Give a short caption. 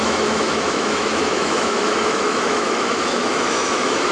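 Ezh3 (Em-508T) metro car running at speed through a tunnel, heard from inside the car: a loud, steady rumble of wheels and running gear.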